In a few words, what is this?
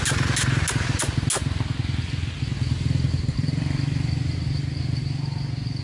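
engine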